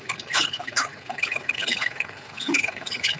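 Powertrac 439 DS tractor's diesel engine running steadily, with irregular clicks, rattles and crackles over it.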